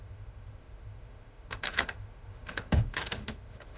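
Footsteps on a hard floor walking away: a couple of sharp steps, then a quicker run of clicks and knocks with one dull thump about three seconds in, the loudest sound.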